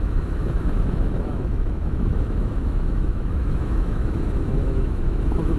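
Steady wind rush and road noise with the drone of a Royal Enfield Himalayan motorcycle cruising at highway speed, heard from the saddle, heaviest in the low end.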